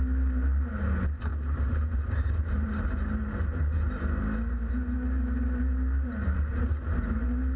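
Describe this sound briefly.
Polaris RZR 1000XP side-by-side's twin-cylinder engine running hard under race throttle.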